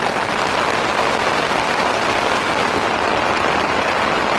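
Rain falling steadily on a tent, heard from inside the tent.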